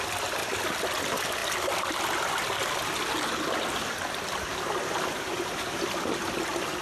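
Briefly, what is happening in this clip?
Shallow, rocky stream trickling and gurgling over stones.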